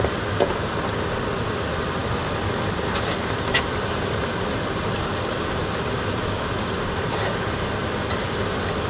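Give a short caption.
Steady rushing noise of stove-top cooking at a gas range.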